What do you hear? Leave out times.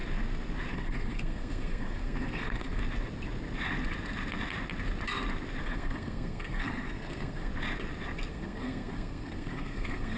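Footsteps scuffing and crunching on a gritty, debris-strewn floor, with clothing rustle and a few sharper clicks and knocks.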